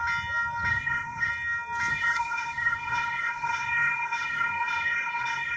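Western Cullen Hayes level crossing bells ringing steadily at about two strokes a second, sounding the warning that a train is approaching the crossing. A brief rush of noise comes about two seconds in.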